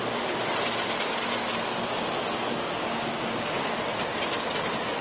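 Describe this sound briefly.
Train wheels running steadily over the rails, heard from aboard a Budd-Mafersa stainless-steel passenger car hauled by an ALCO RS-3 diesel-electric locomotive.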